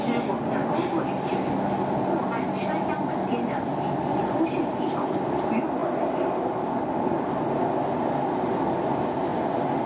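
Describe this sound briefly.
C151 metro train with Mitsubishi GTO-chopper traction running through a tunnel, heard from inside the car: a steady, loud rumble of wheels and running gear with a constant low hum.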